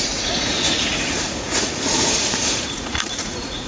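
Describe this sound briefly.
Footsteps and rustling in the woods, broken by scattered sharp snaps and knocks.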